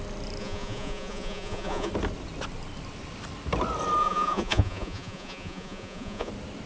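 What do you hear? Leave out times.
Low rumble of wind and water around a bass boat.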